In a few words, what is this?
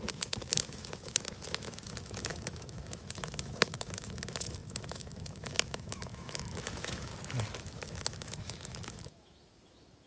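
fire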